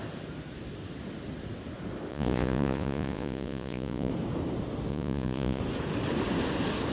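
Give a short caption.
Ocean surf breaking and washing up a sandy beach, with wind buffeting the microphone.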